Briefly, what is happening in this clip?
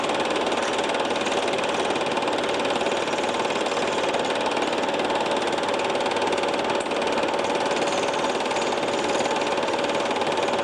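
Film projector running steadily, its motor and mechanism making a continuous mechanical noise with a few steady tones.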